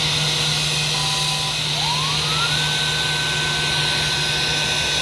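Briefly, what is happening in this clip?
Jet airliner engine noise.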